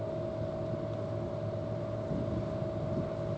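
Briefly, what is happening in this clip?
Steady machine drone: a constant mid-pitched hum over a low rumble, unchanging throughout.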